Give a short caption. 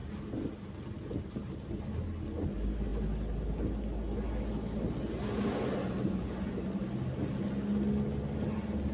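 Truck cab on the move in rain: the engine runs with a steady low hum under the hiss of rain and wet tyres on the road, with a few louder swishes along the way.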